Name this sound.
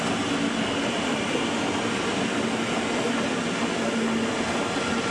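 freight train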